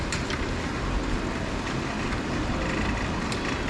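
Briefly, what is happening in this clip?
Steady rumble of road traffic on a city street.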